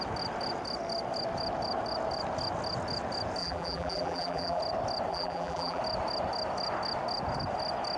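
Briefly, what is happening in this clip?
A cricket chirping in a fast, even run of high-pitched pulses, pausing briefly a couple of times, over a faint steady rushing background.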